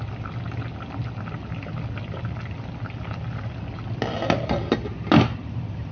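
Chicken-feet adobo simmering uncovered in a metal pot, the sauce bubbling faintly and steadily as it reduces. About four seconds in comes a short clatter, then a sharp clink as a glass lid is set onto the pot.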